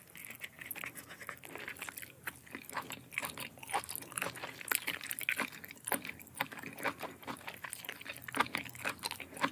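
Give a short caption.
A person eating raw octopus tentacles: wet chewing, biting and mouth smacks, heard as a dense, irregular run of sharp sticky clicks.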